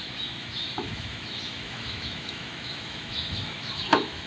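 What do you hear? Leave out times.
Handling a metal paint can to pour jet black paint into a spray gun's cup.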